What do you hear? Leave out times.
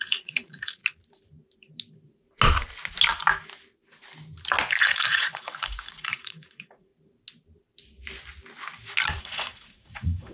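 Cooked tapioca pearls being handled in a glass bowl, heard close up as several separate bursts of sticky clicking with pauses between them.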